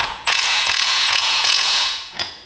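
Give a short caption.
Cordless power tool running in bursts.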